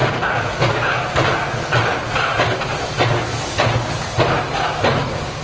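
SY class 2-8-2 steam locomotive working hard with a loaded coal train, its exhaust beating slowly and evenly at about two chuffs a second over a steady hiss of steam.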